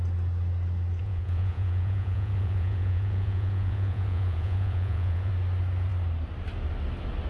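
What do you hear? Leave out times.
1996 Scania L113's 11-litre six-cylinder diesel engine heard from inside the bus cabin under way: a quite loud, steady low drone.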